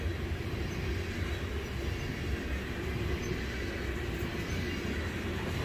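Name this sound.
freight train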